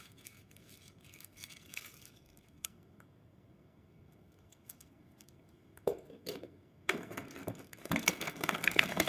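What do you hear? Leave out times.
Small clicks and taps of a die-cast toy car being handled in the fingers.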